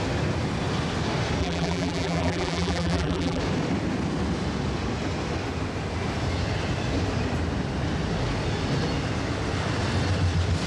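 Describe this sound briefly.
Freight train rolling past.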